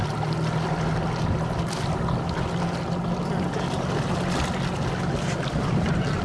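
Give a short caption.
Wind buffeting the microphone over choppy pond water, with scattered splashes from paddles stroking a cardboard boat.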